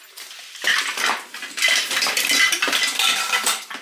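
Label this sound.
rummaging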